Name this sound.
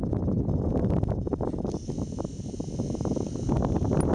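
wind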